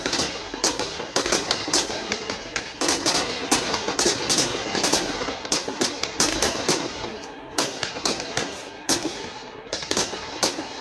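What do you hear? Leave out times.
Fireworks display: aerial shells bursting in many sharp bangs, irregular and close together, over a continuous din of noise.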